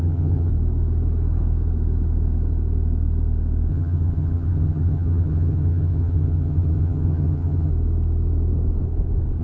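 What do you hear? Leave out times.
Motorcycle cruising at a steady pace, heard from on the bike: a continuous low engine drone mixed with wind and road noise.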